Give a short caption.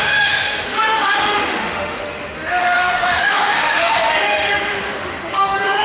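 Spectators and coaches shouting and cheering during a wrestling bout, several voices nearly continuous and echoing in a large gym, with a few knocks mixed in.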